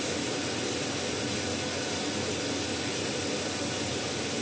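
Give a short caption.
UNIKONEX flying galvo CO2 laser cutting machine running while it cuts fabric: a steady rushing noise with a low hum, from its exhaust fans and air-assist blowing, unchanging throughout.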